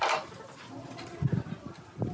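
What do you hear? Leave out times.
Wooden pallets and boards being handled on a concrete floor.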